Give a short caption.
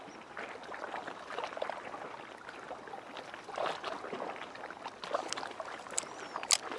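Small waves lapping and sloshing against a concrete harbour wall and rocks, an irregular splashing that never settles.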